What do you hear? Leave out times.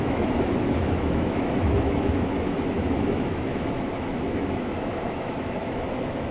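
Running noise of a Seibu 6000 series train with Hitachi GTO-VVVF inverters, heard inside the aluminium-bodied car: a steady rumble of wheels and motors on the rails in a subway tunnel.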